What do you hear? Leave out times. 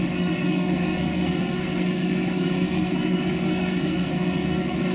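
A steady low engine hum, like a motor idling, holding two low tones without change. A few faint, short high chirps are scattered through it.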